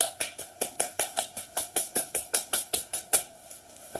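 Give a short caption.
Hands rubbing bare ankles softly.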